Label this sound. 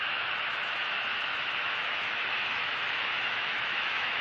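hiss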